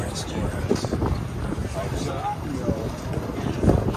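Indistinct background chatter of people talking, with wind rumbling on the microphone.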